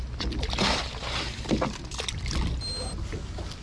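Handling noises of fishing gear on a small boat: scattered knocks and rustles over a low steady rumble, with the two loudest knocks about one and two seconds in.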